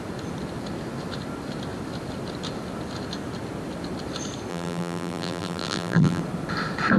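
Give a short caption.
Valk 3 speedcube being turned at speed in a solve.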